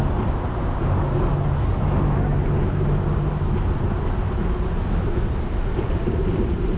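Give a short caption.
City street traffic heard from a bicycle: cars running past close by over a steady low rumble.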